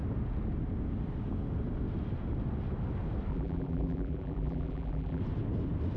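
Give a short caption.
Wind buffeting the microphone of a moving motorbike, over steady engine and road noise.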